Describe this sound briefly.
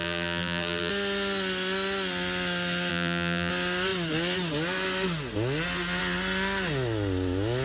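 Chainsaw cutting into the base of a mesquite trunk at full throttle, its engine pitch sagging for long stretches as the chain bites into the wood and climbing back as it eases. Several times the throttle drops for a moment and the engine revs straight back up.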